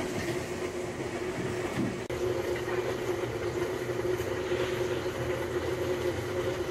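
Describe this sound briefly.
A steady low mechanical hum with a faint held tone, unchanging throughout.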